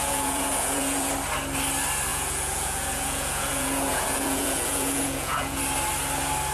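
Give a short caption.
Carpet-cleaning hot-water extraction wand drawing water and air out of the carpet under strong suction, over the steady hum of the extraction machine.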